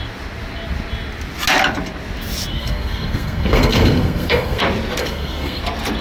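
Clunks and knocks of the Mahindra Bolero's steel bonnet being unlatched and lifted open, three or four in quick succession between about three and a half and four and a half seconds in, after a single sharp knock about one and a half seconds in.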